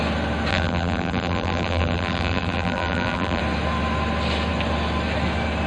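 Steady low diesel hum of a stationary passenger train idling, with a couple of faint clicks.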